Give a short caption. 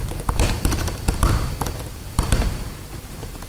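Laptop keyboard typing, faint: irregular key clicks scattered throughout.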